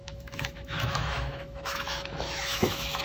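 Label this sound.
book pages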